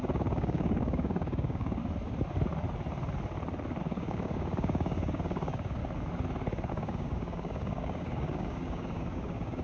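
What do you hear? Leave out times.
Helicopter hovering low over water.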